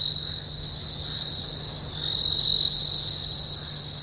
i was shown to this location by my hosts at cape trib farmstay, sam, jordan and andrew, on my last night in cape tribulation as this area was privately owned by them. while i wanted to record further away from cape trib they strongly suggested this area and since i could feel they didn't feel like driving further away i thought i would give the place a go. the recording ended up being a bit of a dissapointment for me as you could still hear the road very clearly as well as the drones of the generators from the town. fortunately when jordan and i went to pick up the microphones a few hours later he felt like driving to the marrdja mangroves about 20 minutes drive away where i originally wanted to record and i ended up getting a fantastic recording there at one in the morning! i still do like this recording though.
recorded with an AT BP4025 into an Olympus LS-100.
4 January 2014, 22:00